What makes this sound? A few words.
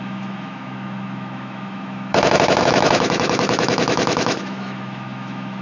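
automatic gunfire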